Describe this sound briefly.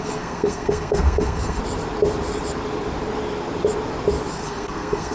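Dry-erase marker writing on a whiteboard.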